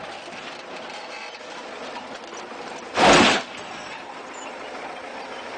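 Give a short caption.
A crawler tractor's diesel engine running with clattering steel tracks as it comes down off a truck over logs.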